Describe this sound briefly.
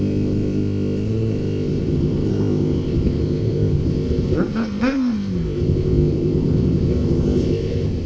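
Honda CB600F Hornet inline-four engine on the move, its pitch climbing under acceleration and dropping back at each gear change, over and over.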